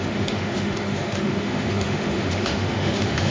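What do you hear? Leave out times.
Food sizzling steadily as it fries in a stainless steel pan. A spatula and a metal spoon scrape and clink against the pan several times as the pieces are moved and turned.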